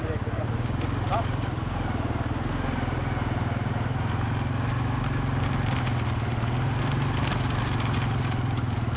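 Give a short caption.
Car engine running steadily while driving on a dirt track, heard from inside the cabin.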